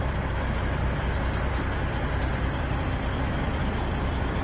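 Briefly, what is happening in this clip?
Semi-truck diesel engine running steadily at low revs as the tractor slowly reverses a flatbed trailer.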